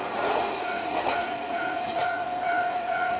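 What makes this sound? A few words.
level crossing bell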